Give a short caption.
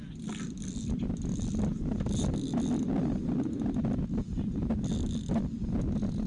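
Steady low rumble aboard a small fishing boat, broken by scattered knocks and clicks and short bursts of hiss.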